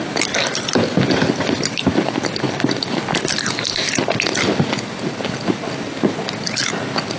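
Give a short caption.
Close-miked eating sounds: a person biting and chewing a crunchy food, with many sharp, irregular crackles right at the microphone.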